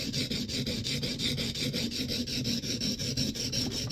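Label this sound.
sharpening stone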